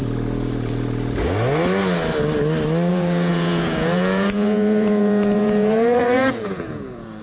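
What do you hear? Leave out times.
Ski-Doo Summit snowmobile's 800 E-TEC two-stroke twin with an MBRP exhaust idling steadily.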